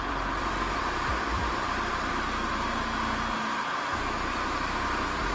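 Bosch corded electric drill running at steady full speed, its chuck's knurled sleeve pressed against an office chair caster wheel to spin it against a cleaning cloth. A high steady motor whine over a dense rushing hiss.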